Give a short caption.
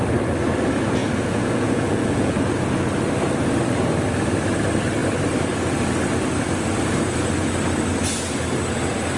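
1963 GE 1,300 hp diesel-electric locomotive running steadily as it hauls a rake of coaches slowly past while shunting, its engine drone mixed with wheel and coach noise.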